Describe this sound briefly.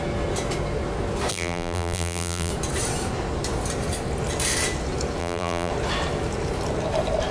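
Red wine being poured from a bottle into a large wine glass, the liquid splashing and filling the glass. A few sharp clinks punctuate it.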